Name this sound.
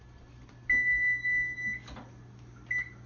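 oven timer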